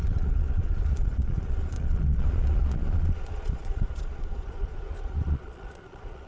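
Wind rumbling on the camera microphone as the road bike rides along at speed. The rumble eases off about five and a half seconds in.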